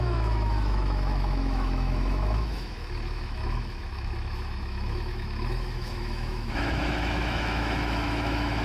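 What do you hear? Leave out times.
JCB 3DX backhoe loader's diesel engine running while the backhoe works.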